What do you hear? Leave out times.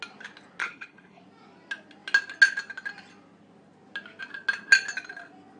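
Small brass gas-stove burner jet clinking and scraping against a stainless-steel bowl as it is scrubbed by hand in cleaning liquid, with the bowl ringing briefly at each knock. The clinks come in four bursts. The jet is being cleaned of the carbon that clogs its holes and causes the stove's low, unsteady flame.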